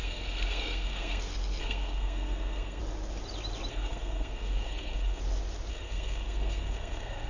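Insects chirping in a fast, even pulse that sets in about halfway through, over a low wind rumble on the microphone. A single sharp click comes just after the start.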